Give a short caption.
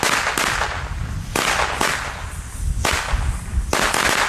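Broekhoff Centipede firecracker chain going off: a hissing fuse.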